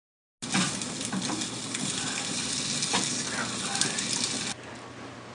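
Eggs frying in a pan, a steady sizzle with a few light clicks. It starts after a moment of dead silence and cuts off abruptly about four and a half seconds in.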